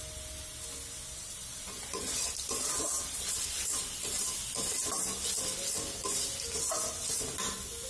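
A steel spoon scraping and stirring thick carrot halwa in a metal karai over a steady frying sizzle. The quick scraping strokes, about three a second, start about two seconds in and stop shortly before the end.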